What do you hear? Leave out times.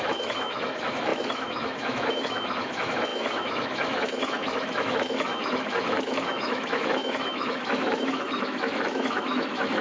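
TM S02 automatic wire cutting, stripping and crimping machine running, a rapid, continuous mechanical clicking and clattering with a steady high whine.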